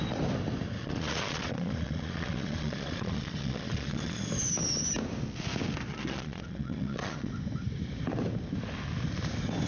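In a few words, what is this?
firework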